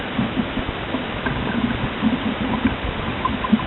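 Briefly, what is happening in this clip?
Choppy water lapping and slapping against a small boat's hull close to the microphone, with scattered knocks and splashes.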